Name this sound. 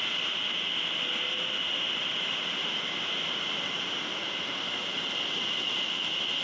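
jet engine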